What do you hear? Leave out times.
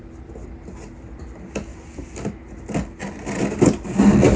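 Scissor blade slitting and scraping along the packing tape on a cardboard box.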